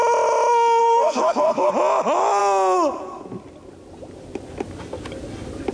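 A loud, edited vocal sound: one held note for about a second, then a run of quick wobbling swoops in pitch. It cuts off suddenly about two and a half seconds in, leaving only a faint hiss.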